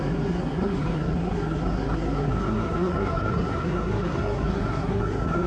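Small outboard motor on a sailboat's transom running steadily at one even pitch.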